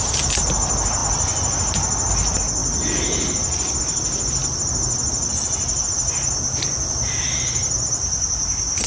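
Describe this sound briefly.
Insects trilling in a steady, high-pitched chorus that goes on without a break.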